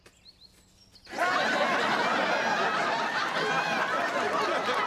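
Sitcom studio-audience laughter: a whole crowd bursts out laughing about a second in and keeps laughing steadily. Before that there is only near quiet with a few faint clicks.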